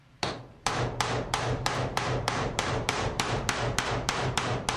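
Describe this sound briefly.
Hammer blows driving a new wheel bearing into a Polaris Outlaw's aluminium IRS rear carrier hub resting on a wooden block. Two light taps.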